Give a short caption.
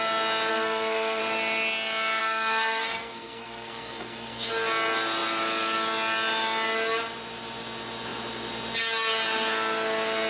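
A table-mounted power woodworking cutter running steadily while boards are pushed past it along the fence.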